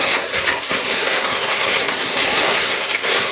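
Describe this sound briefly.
Ice cubes clattering and crunching against each other and against the plastic walls of a refrigerator's ice bin as the bin is handled.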